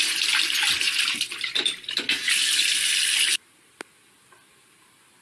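Water running from a bathroom sink faucet into the basin, an even rush that cuts off abruptly a little over three seconds in. Near silence follows, with one faint click.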